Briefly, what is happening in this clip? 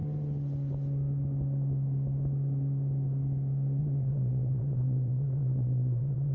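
Jet ski engine running steadily at cruising speed.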